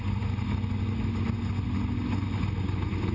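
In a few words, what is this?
race car engine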